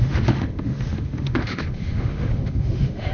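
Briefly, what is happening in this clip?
Wind buffeting the camera microphone, a steady low rumble, with scattered small knocks and rustles of handling in the kayak.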